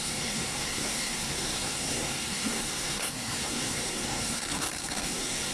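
Steady background hiss, with one sharp click about three seconds in and a brief scratchy rustle about four and a half seconds in: metal dental hand instruments packing retraction cord against a plastic typodont tooth.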